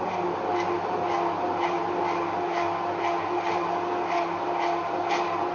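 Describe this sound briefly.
Electric stick blender running in a plastic jug, puréeing fibrous pineapple.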